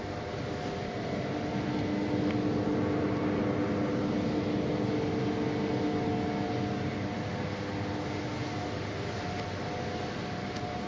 Sizewell Nuclear Power Station, Suffolk, UK - Sizewell Drones
Drones from Nuclear Power Station.
Telinga Parabolic stereo microphone. Dat recorder.